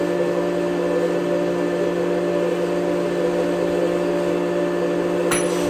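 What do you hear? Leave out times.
A steady hum of several held low tones.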